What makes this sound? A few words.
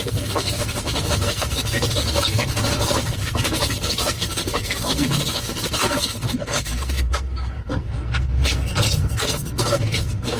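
wok spatula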